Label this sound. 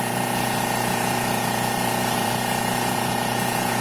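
spray gun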